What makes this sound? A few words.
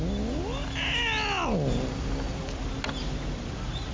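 cat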